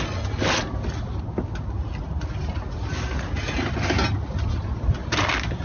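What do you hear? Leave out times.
Plastic protective sheeting rustling and crinkling in irregular bursts as it is handled and pulled back off the concrete.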